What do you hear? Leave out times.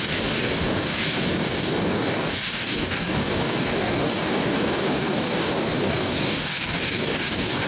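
Versatile 400 four-wheel-drive tractor pulling a Brent 882 grain cart and a John Deere S660 combine cutting soybeans, running together as one continuous, steady machinery drone with a low engine hum.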